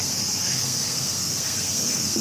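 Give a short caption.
Steady high-pitched drone of an insect chorus.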